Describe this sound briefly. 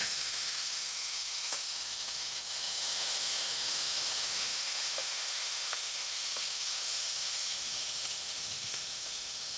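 A whole pohala fish sizzling in hot oil in a kadhai as it fries: a loud, steady hiss that starts as the fish goes into the oil.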